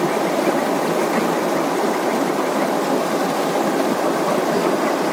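Small river cascade: white water pouring over a rock ledge and boulders in a steady, even rush.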